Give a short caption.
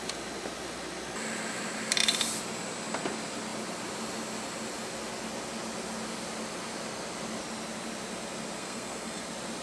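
Cotton candy machine running with a steady whir and hum. A few scattered clicks come first.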